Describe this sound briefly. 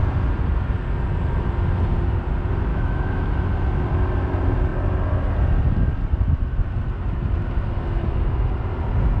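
Wind rushing over a moving camera's microphone at speed, a steady low rumble mixed with road noise.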